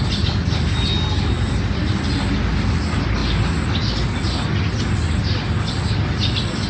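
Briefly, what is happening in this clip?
Outdoor ambience.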